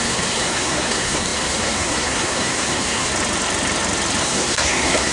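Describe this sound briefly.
Forest ambience.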